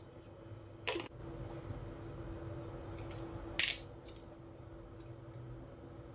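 A few short, sharp clicks and taps from handling spice containers while ginger and garlic powder is sprinkled onto raw fish steaks in a glass bowl; the sharpest click comes a little past halfway. A steady faint hum runs underneath.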